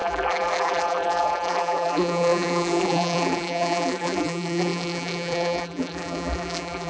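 An engine revving up and down over and over with a rasping buzz, stronger and deeper from about two seconds in, then dropping to a quieter, steadier run near the end.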